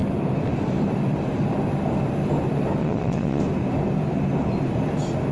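New York City Subway 4 train heard from inside the car as it runs past a station platform: a loud, steady rumble of wheels on rails, with a couple of light clicks near the end.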